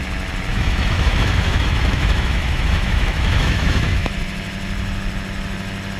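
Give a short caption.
Open-cockpit gyroplane in flight: the engine and propeller drone under heavy wind buffeting on the microphone.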